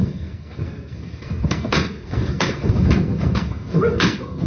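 Kickboxing exchange: gloved punches and shin-padded kicks landing as a run of sharp smacks, six or seven of them, closest together in the second half.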